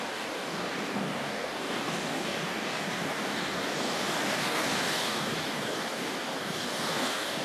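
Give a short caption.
Small ocean surf breaking and washing up onto a sandy beach.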